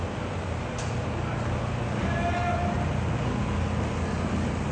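Steady low rumble of city traffic, with a short pitched tone a little over two seconds in.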